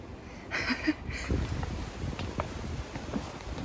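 Footsteps on stone trail steps with rustling and wind buffeting the microphone, plus a short breathy sound about a second in.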